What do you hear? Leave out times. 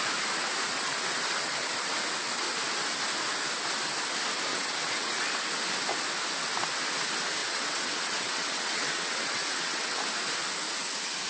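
Steady, unbroken rush of a waterfall: an even hiss of falling water that does not change in level.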